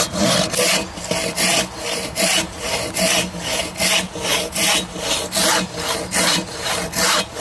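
Hand saw cutting across a log in steady back-and-forth strokes, about two to three a second.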